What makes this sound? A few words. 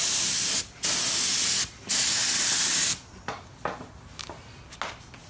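spray gun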